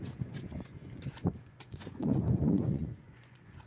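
Footsteps crunching on gravel, with a gust of wind buffeting the phone microphone a little after two seconds in, over a steady low hum.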